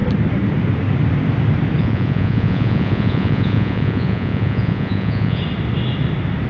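Steady low rumble of outdoor noise, wind on the phone's microphone mixed with street traffic, as the phone is carried along on a walk. A few faint high bird chirps come through in the middle.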